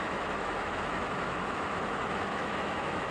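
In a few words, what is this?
diesel locomotive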